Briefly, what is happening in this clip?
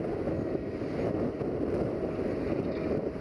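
Sulzer-engined 060-DA (LDE2100) diesel-electric locomotive working under load as it approaches at the head of a heavy loaded freight train, its engine drumming steadily over the rumble of the train. A thin high whine comes and goes above the engine noise.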